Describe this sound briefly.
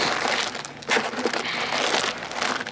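Crinkling and crackling of a plastic sweets packet being handled and torn open.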